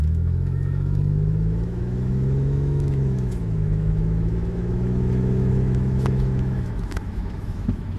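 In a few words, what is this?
car engine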